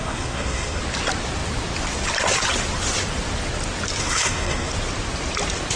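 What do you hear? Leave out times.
Hooked fish splashing at the water's surface while it is played on a feeder rod.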